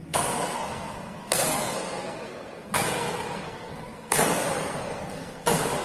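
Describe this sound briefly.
Badminton rackets striking the shuttlecock back and forth in a rally.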